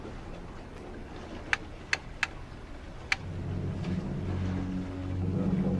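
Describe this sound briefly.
Big-game fishing reel's ratchet clicking as line slowly pays out.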